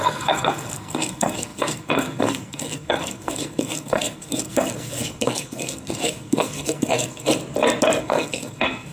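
Metal cookware and utensils clattering: a run of irregular clinks and knocks against pots and pans, about two or three a second, that dies away about eight and a half seconds in.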